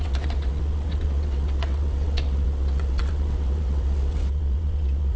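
Computer keyboard keys clicking in a short, uneven run as a debugger command is typed, over a steady low hum.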